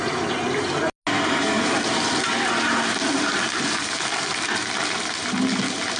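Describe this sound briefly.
Green chillies sizzling in hot oil in a large steel kadai, with a long metal spatula scraping and stirring against the pan.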